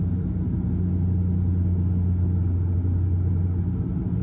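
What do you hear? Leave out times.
Inside the cabin of a De Havilland Canada Dash 8-400 in flight.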